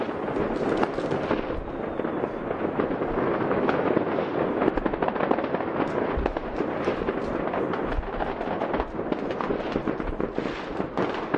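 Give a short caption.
Many fireworks and firecrackers going off at once, a dense unbroken crackle of overlapping bangs and pops that holds steady throughout.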